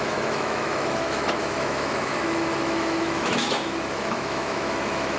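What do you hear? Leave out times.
Cat 215 excavator's diesel engine and hydraulics working under load as the bucket digs out stumps, heard from the cab, with a hum that comes and goes and a few sharp knocks.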